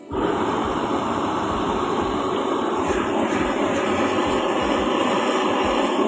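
Gas wok burner roaring steadily at full flame under a wok of frying noodles; the roar comes up suddenly under half a second in. A few light taps of the spatula on the wok.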